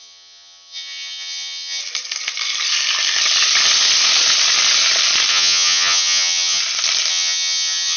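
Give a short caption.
Sliced onions hitting hot mustard oil in an aluminium pot and sizzling loudly, stirred with a metal spatula.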